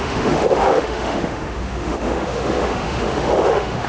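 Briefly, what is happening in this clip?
Skateboard wheels rolling on the concrete of a bowl.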